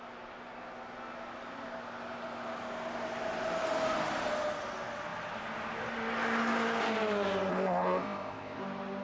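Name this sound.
race car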